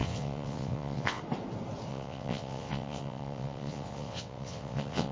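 Steady low rumble of a sleeper-train passenger car running, heard from inside the cabin, with a few sharp clicks and light knocks, one just after a second in and two close together near the end.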